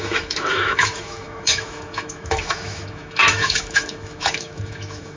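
Light clicks and knocks of a pressure cooker and kitchen utensils being handled as spices go in and the lid goes on, with one sharp click about three and a half seconds in. A faint steady hum runs underneath.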